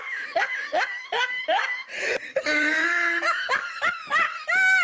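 High-pitched laughter in quick repeated bursts, several a second, with a few longer held whoops.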